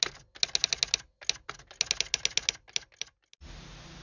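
Typewriter keys clacking in quick runs with short pauses, stopping about three and a half seconds in.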